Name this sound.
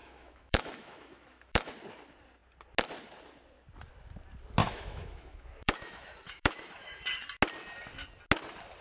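pistol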